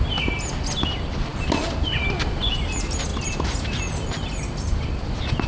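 A tennis ball struck by a racket: one sharp pop about one and a half seconds in, with fainter ball hits near the end. Birds chirp in short repeated notes throughout, over a steady outdoor background hush.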